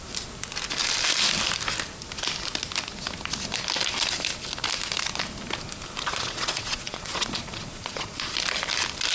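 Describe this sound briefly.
Clear plastic accessory bags crinkling and rustling as they are handled and unpacked. The crinkling comes in bursts.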